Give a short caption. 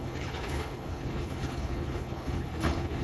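Komatsu hydraulic excavator's diesel engine running steadily, with several spells of rapid, rhythmic metallic clanking laid over it.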